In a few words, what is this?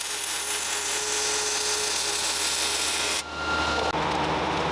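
power tool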